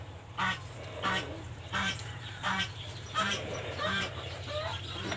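A bird calling over and over, one short honking call about every two-thirds of a second, over a steady low hum.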